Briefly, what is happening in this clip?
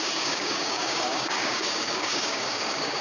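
Forest ambience: a steady high-pitched insect drone.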